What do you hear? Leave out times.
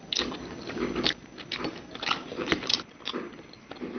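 Close-miked chewing of a mouthful of rice and greens, with many sharp, irregular mouth clicks.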